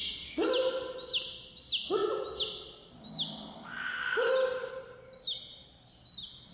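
Baby chicks peeping over and over in short, high, falling chirps, about two a second, while a cat calls three times in drawn-out meows, begging for food.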